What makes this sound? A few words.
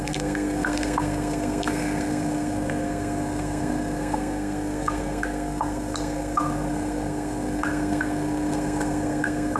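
espresso machine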